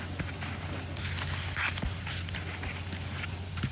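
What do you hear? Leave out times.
Hands pressing and firming loose potting soil around a cutting in a plastic nursery pot. It makes a soft gritty crunching, with a handful of sharp clicks and taps scattered through it.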